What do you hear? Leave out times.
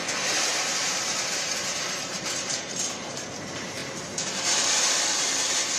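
Industrial continuous peanut fryer running.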